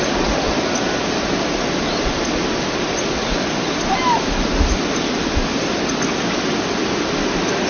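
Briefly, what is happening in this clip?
Steady outdoor hiss of a flowing river on an open-air wildlife-camera microphone.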